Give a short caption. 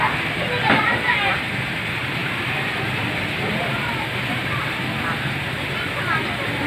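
Indistinct voices of people talking at a distance over a steady background noise.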